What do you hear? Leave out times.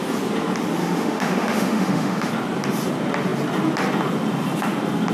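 Chalk writing on a blackboard: irregular sharp taps and short scratches as letters are stroked onto the board, over a steady low room hiss.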